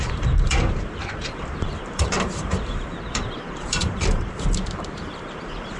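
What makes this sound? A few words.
metal door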